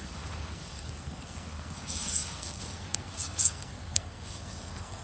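A mouse squeaking in short, high-pitched bursts, about two seconds in and again twice around three and a half seconds: the distress squeaks of a mouse caught by a dog in the hay. A single sharp click follows near four seconds.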